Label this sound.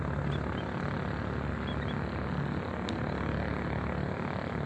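birds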